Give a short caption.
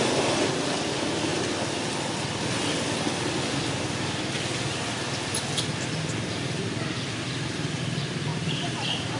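Steady low background rumble, like distant traffic or an engine running.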